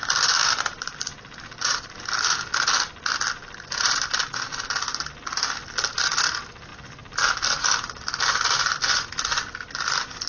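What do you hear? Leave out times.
GAN Megaminx being turned fast by hand in a speedsolve.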